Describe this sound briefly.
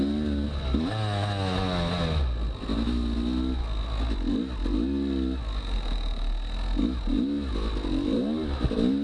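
Yamaha YZ250X single-cylinder two-stroke dirt bike engine revving up and down over and over with the throttle while riding a trail.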